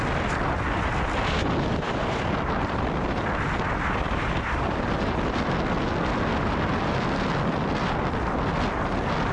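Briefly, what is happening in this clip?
Steady wind roar buffeting the microphone of a moving motorcycle, with the Kawasaki KLR650's single-cylinder engine and tyre noise blended underneath.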